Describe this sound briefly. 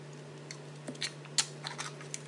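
A plastic cream cheese tub being opened.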